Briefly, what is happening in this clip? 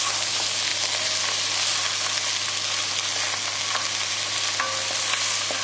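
Beef chunks and vegetables sizzling in a hot enamelled casserole pot while a spoon stirs them, the beef being browned and lightly sealed. A steady low hum runs underneath.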